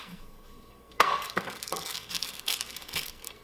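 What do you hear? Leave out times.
Plastic packaging crinkling and rustling in gloved hands as a new engine main bearing shell is unwrapped. The crackling is irregular.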